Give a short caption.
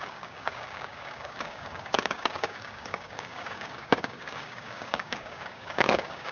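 Steady rain falling, an even hiss.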